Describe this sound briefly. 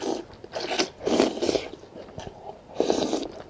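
Close-miked eating sounds of a person biting and chewing skewered food from a chili-oil broth: wet mouth clicks and chewing throughout.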